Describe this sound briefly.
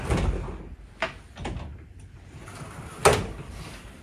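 Sliding wardrobe door rolling along its track, with a couple of sharp clicks.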